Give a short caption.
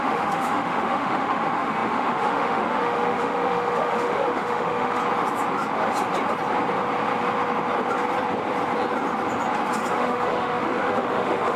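JR East E231 series electric train running along the line: steady rumble of wheels on rail with faint clicks.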